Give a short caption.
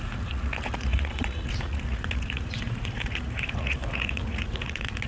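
A group of cats crunching dry kibble off concrete: many quick, irregular crunches and clicks overlapping, with some pieces louder than others.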